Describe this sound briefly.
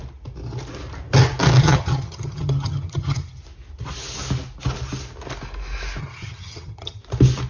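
Unboxing sounds from a cardboard box wrapped in clear plastic: the plastic crinkling under the hands, a utility knife slitting the wrapping and tape, and the cardboard flaps scraping open. Irregular sharp clicks and taps come between longer stretches of rustling.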